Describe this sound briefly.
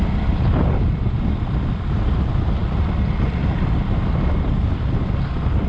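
Bajaj Avenger 220 motorcycle's single-cylinder engine running steadily under way, mixed with deep wind rumble on the microphone.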